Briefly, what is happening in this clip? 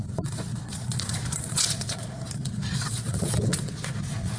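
Paper pages of a hardcover picture book rustling as they are turned, with a few short sharp swishes of paper.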